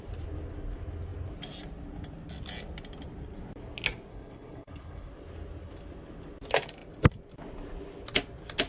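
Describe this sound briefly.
Scattered small clicks, snaps and taps of hands and tools working on bicycle parts at the handlebar and drivetrain, over a steady low hum.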